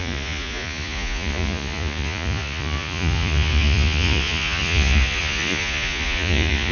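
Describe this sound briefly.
Street traffic on a rain-soaked road.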